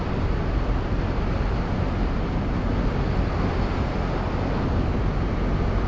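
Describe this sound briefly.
Bajaj Dominar 400's single-cylinder engine running steadily at high speed, under heavy wind rush.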